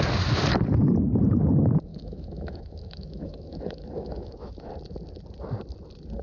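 A person plunging into the sea with a splash, followed by loud churning water and bubbles heard with the microphone underwater. About one and a half seconds in this cuts off suddenly to a quieter, muffled underwater hiss with faint ticks.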